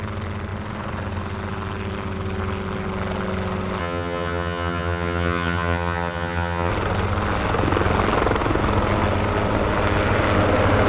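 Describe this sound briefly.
Small light helicopter's engine and rotor running in a low hover, growing steadily louder as it comes closer.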